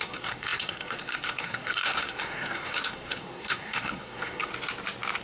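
Plastic Square-2 twisty puzzle being turned by hand: its layers click and clack in quick, irregular runs, loudest about one and a half seconds in. The sound cuts off abruptly near the end.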